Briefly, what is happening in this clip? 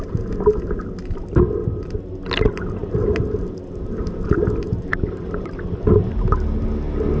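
Underwater sound picked up by a submerged camera while spearfishing: scattered sharp clicks and crackles over a low rumble of moving water.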